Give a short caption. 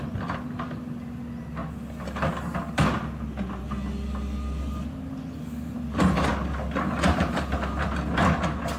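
JCB tracked excavator's diesel engine running, its pitch dipping and recovering over and over as the hydraulics take load.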